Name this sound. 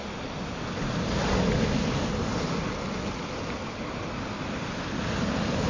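ocean waves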